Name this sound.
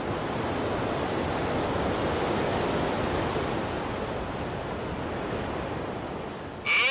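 noise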